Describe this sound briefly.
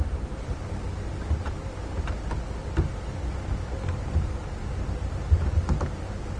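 Scattered light clicks of a computer mouse and keyboard keys as a text box is placed and a label typed into it, over a low steady background rumble.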